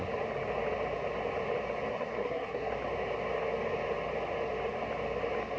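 Steady receiver hiss from a Yaesu FT-991A transceiver's speaker, tuned to 14.074 MHz in USB, with little above about 3 kHz.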